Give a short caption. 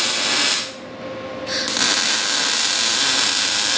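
Wire-feed welder arc crackling in two runs.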